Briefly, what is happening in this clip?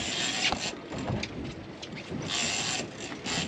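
Fishing reel being worked against a hooked fish: mechanical clicking and gear noise from the reel.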